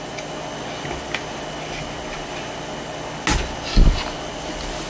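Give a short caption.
Scattered sharp knocks and taps from handling a plastic food container, a raw striped jack fillet and a kitchen knife on a wooden cutting board.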